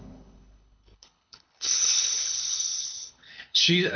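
The last chord of a rock track dies away in the first second. After a short silence a man lets out a long breath into a close microphone, a steady hiss lasting about a second and a half.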